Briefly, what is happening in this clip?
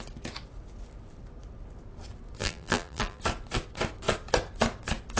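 A deck of tarot cards shuffled by hand.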